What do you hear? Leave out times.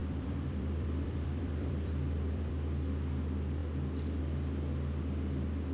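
A steady low hum throughout.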